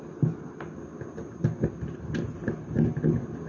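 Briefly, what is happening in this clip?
Irregular small clicks, taps and light knocks of hands working on a small plastic MP3 Bluetooth module: fitting bent-wire hooks and turning a small screw in with a screwdriver.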